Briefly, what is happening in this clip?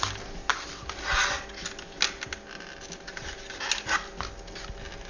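Plastic clicking and rubbing as a VW Golf 5 instrument cluster is handled and its white plastic housing is worked loose from the circuit board's clips: scattered small clicks.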